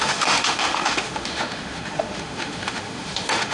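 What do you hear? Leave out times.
Small cardboard model-train boxes being handled and lifted out of a larger cardboard storage box.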